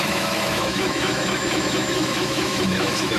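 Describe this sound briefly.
Flashforge Dreamer 3D printer running.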